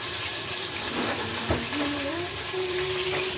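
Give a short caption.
Flour-coated fish pieces shallow-frying in oil in a stainless steel wok, a steady sizzle throughout. A few sharp clicks against the pan come as the pieces are handled and turned with chopsticks.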